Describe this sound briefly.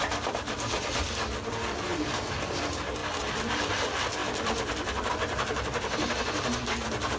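Shaving brush scrubbing thick shaving-soap lather into a bearded face, a steady, rapid swishing crackle of bristles working through the foam.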